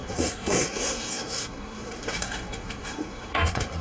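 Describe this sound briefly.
Close-miked eating: a person chewing mouthfuls of beef rice bowl, with sharp clicks of a metal spoon against a plastic takeout container.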